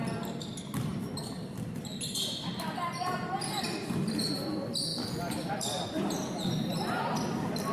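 Basketball being dribbled on a hardwood gym floor with sneakers squeaking in short high chirps, one sharp thud about four and a half seconds in, and players' and spectators' voices echoing in the gym.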